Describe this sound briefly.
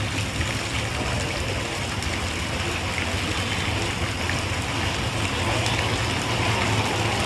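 Steady background noise with a low rumble.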